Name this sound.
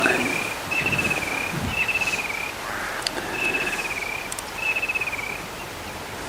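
animal call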